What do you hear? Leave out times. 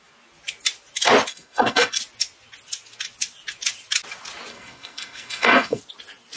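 Small metal parts of an old hand drill's chuck (its shell and jaws) being handled and set down on a wooden bench: irregular clicks, clinks and knocks with some rubbing.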